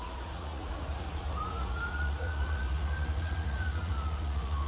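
Emergency vehicle siren wailing, its pitch slowly sliding down, up and down again, over a steady low rumble.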